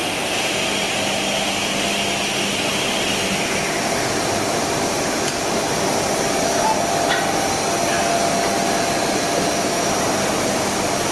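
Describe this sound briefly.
Maka PE70 CNC router running: a steady machine whine made of several held tones over a hiss.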